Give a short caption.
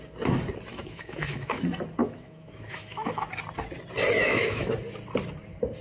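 Cardboard box being slit open with a knife and unpacked by hand: irregular rustling, scraping and sliding of cardboard and packaging, with a few sharp clicks and knocks.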